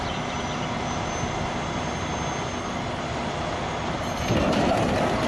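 Heavy tow trucks recovering an overturned semi: a steady diesel rumble with a thin high whine, then a sudden, much louder rush of noise about four seconds in that lasts about a second.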